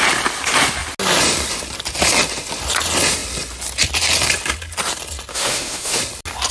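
Dry fallen leaves crunching and rustling in irregular bursts as they are stepped on and pushed about with a wooden stick, with one louder crackle about three seconds in.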